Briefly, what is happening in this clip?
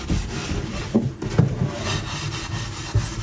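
Rubber-gloved hand scrubbing the paste-coated bottom of a dirty frying pan in a stainless steel sink, a rasping rub in repeated strokes.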